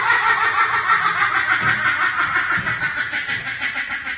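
A person laughing hard: a long run of rapid, high-pitched laughs that fades slowly.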